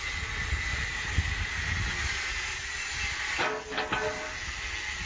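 Steady hiss with a thin, high, unchanging tone, from metalwork reinforcing a truck's chassis frame, with wind rumbling on the microphone. A brief pitched sound about two-thirds of the way in.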